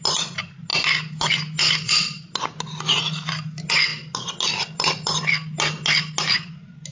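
Metal spoon scraping and clinking against a bowl in a quick, irregular run of clicks as thick mayonnaise is scooped out into a jug of dressing.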